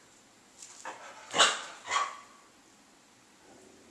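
A dog barking: one sharp bark about one and a half seconds in, then a shorter, weaker one about half a second later.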